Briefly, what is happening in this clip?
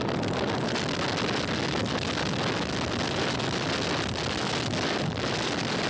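KTM RC 390's single-cylinder engine running hard at high road speed, almost buried under steady wind rushing over the microphone.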